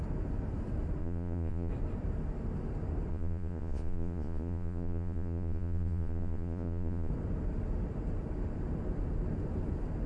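Steady low rumble of a moving vehicle, engine and road noise running evenly without a break.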